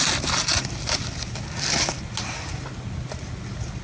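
Dull scissors struggling through satin ribbon: short, faint rasping cuts near the start and again about two seconds in, with a few sharp clicks of the blades.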